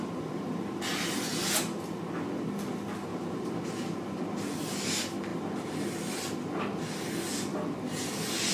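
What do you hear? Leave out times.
A freshly sharpened bushcraft knife slicing through a sheet of paper again and again, a paper-cutting test of the edge.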